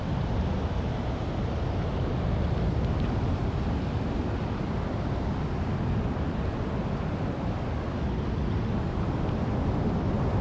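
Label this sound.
river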